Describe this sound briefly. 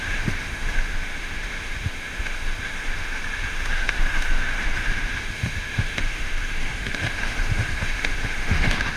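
Mountain bike rolling along a dirt trail: tyre noise on dirt and rock with wind buffeting the microphone, and short rattles and clicks from the bike over bumps.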